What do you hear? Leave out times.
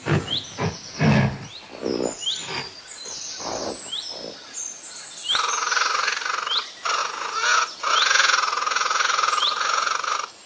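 Small birds chirping throughout in short, quickly falling chirps.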